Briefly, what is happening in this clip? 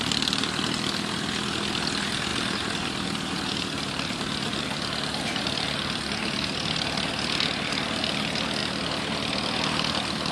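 Radio-controlled model aircraft motor and propeller noise with wind rush, heard from a camera flying with the aircraft. It runs steadily.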